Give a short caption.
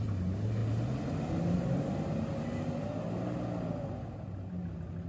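Jeep Wrangler engine revving under load as it is driven through a deep mud rut, its pitch repeatedly rising and falling.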